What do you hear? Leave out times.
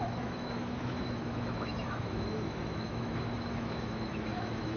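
Insect chorus.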